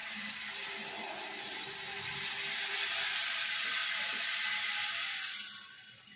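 Small electric grain grinder of a multipurpose chaff cutter running, a loud rushing whir that swells over several seconds and fades out about five and a half seconds in, over a steady low motor hum.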